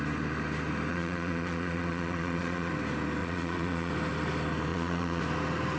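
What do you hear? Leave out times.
Tractor's diesel engine running steadily under load while pulling a ripper through the soil, growing slightly louder as it approaches.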